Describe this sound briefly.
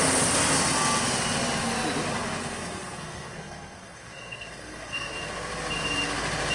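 Manitou MRT 1850 rotating telehandler's diesel engine driving and revving, its pitch rising and falling several times, with a reversing alarm beeping steadily in two long runs.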